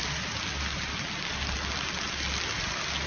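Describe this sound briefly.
Wind rumbling on a phone's microphone over a steady hiss, with faint scattered ticks from heavy falling snow.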